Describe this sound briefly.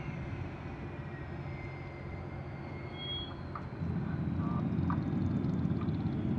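Boeing 929 jetfoil's gas turbines whining as they wind down with the boat alongside the quay.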